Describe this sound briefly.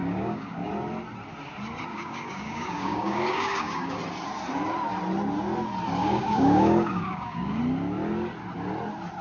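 Cars spinning donuts on asphalt, engines revving up and down over and over with tyres skidding and squealing.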